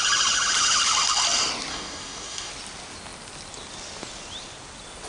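Feeder spinning reel being wound in, a steady mechanical whirr that stops about one and a half seconds in, as a small hooked roach is retrieved from distance. A few faint ticks follow.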